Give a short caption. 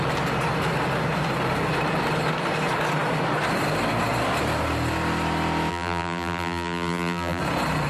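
QT10-15 hydraulic concrete block making machine working through a moulding cycle, with irregular clanks and hiss from its moving mould and press.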